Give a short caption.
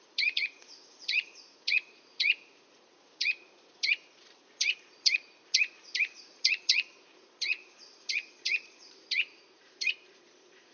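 A small bird chirping over and over.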